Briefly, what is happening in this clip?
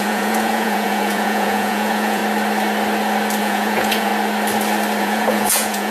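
Steady hum of a Snapmaker 2.0 3D printer's fans running.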